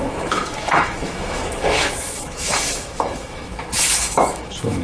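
Sheets of paper sliding and rustling on a wooden table as they are moved aside, with two sharp knocks of things being set down, the loudest about a second in and another near the end.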